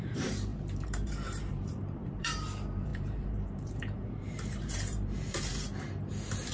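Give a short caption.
Eating utensils clinking and scraping against bowls or plates in scattered, irregular knocks, over a steady low hum.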